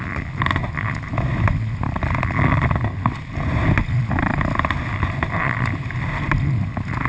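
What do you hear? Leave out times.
Kayak paddle blades dipping and pulling through calm river water, with water splashing and lapping against the hull of an Immersion Research whitewater kayak.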